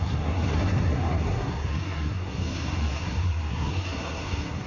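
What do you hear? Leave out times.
A diesel-hauled express sleeper train passes close by on a curve.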